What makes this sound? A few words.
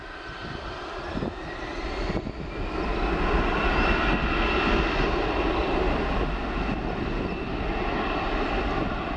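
jet engine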